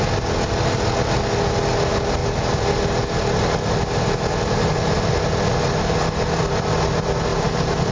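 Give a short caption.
Rider MD-3 microlight's engine and propeller running steadily in flight, heard from on board with a steady rush of noise under the engine's hum.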